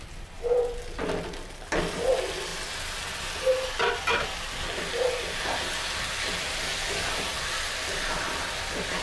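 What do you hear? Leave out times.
Raw mutton pieces sizzling in hot oil and masala in a kadai, stirred with a metal spatula that scrapes and clinks against the pan.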